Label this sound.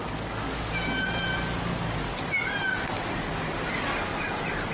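animal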